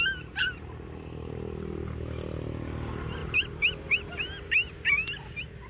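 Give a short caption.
Abandoned young puppies crying with short, high-pitched whimpers and yelps.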